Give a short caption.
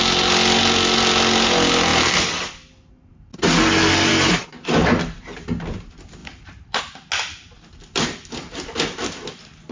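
A power tool run in bursts on the truck's rusted fender sheet metal.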